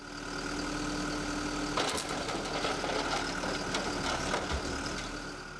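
Borus backhoe loader's diesel engine running steadily, with a short knock about two seconds in.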